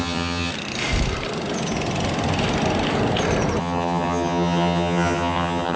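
Mountain bike rolling on pavement: tyre noise and wind noise build as it gains speed, loudest near the end, with one low thump about a second in.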